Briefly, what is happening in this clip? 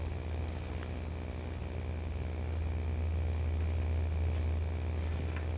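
Hands laying double-sided basting tape along the edge of a bare metal car door shell.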